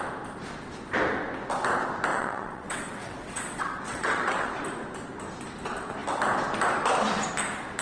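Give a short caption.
Table tennis balls struck with bats and bouncing on the table: a string of sharp, irregularly spaced clicks, each with a short fading echo.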